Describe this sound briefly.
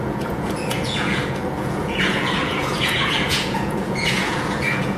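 A group of budgerigars chattering, with many short chirps and squawks overlapping.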